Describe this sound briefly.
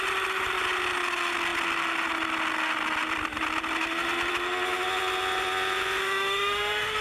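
Yamaha YZF-R6 inline-four sport bike engine running at high revs, heard from onboard under heavy wind rush. Its pitch sags and climbs again several times as the bike goes through corners and onto straights.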